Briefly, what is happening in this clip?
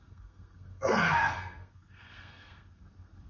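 A man breathing hard during push-ups.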